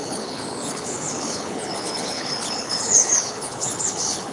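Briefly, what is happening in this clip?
Small garden songbirds chirping and calling in quick, high notes over a steady outdoor background hiss.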